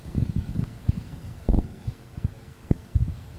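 Irregular low thuds and bumps, with a sharper knock about one and a half seconds in and a cluster of them near the end, over a faint steady hum.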